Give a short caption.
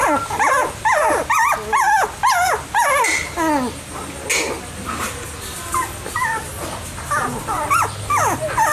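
A litter of young puppies whining and yelping over one another in many short, high cries.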